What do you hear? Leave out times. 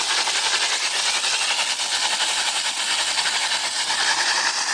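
Loud, steady hiss of gas and drilling mud jetting out of a drill pipe that has broken through the ground surface: a blowout from a directional well that went off course and came up at the surface.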